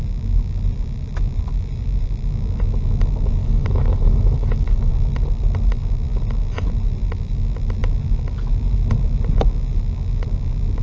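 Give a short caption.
Car driving along a rough single-track lane, heard from inside the cabin: a steady low rumble of engine and tyres.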